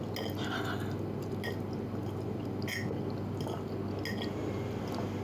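Eating sounds: chewing, with about five short, light clicks of a metal fork against a dinner plate while twirling spaghetti, over a steady low hum.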